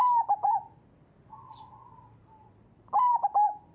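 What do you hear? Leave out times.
Zebra dove (perkutut) cooing. It opens with a rapid stutter of about eight short notes.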